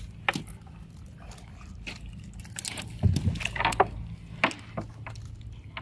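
A crab net being hauled into a boat with a mud crab tangled in it: water dripping and splashing off the net, with scattered knocks and clicks as net and crab hit the boat. The strongest knock comes about two and a half seconds in. A low steady hum runs underneath.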